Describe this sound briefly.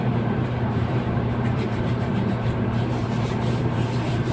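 Steady low hum, such as a room air conditioner or electrical hum, with faint soft rubbing as body lotion is worked into the skin by hand.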